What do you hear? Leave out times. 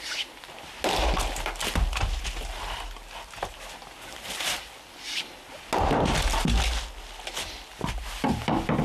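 Axe splitting firewood on a chopping block.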